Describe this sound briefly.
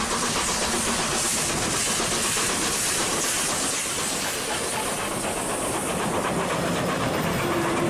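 Czechoslovak steam locomotive 464.202 pulling a passenger train away from a station, growing louder as it draws near.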